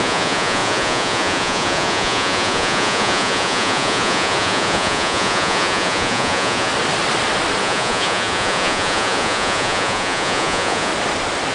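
Flowing river water rushing steadily, an even, unbroken wash of sound with no change in strength.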